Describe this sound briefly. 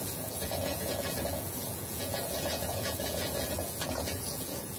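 Chicken pieces stir-frying in a hot wok: steady sizzling and hiss, with a metal ladle repeatedly scraping and clattering against the pan.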